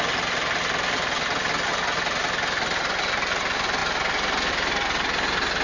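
Yanmar EF494T tractor's diesel engine idling steadily.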